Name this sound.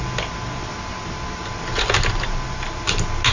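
keyboard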